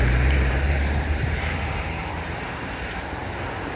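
A nearby SUV pulling away: a low engine and tyre rumble that fades over about three seconds, with wind noise on the microphone.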